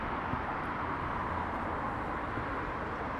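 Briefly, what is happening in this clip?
Outdoor ambience of a rainy street.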